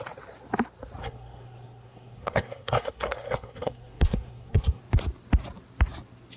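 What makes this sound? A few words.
knocks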